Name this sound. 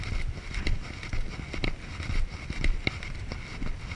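footsteps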